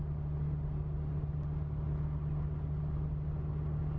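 2017 Subaru WRX's turbocharged 2.0-litre flat-four with an Invidia R400 exhaust, cruising at a steady speed: an even low engine drone with tyre and road noise, heard from inside the cabin.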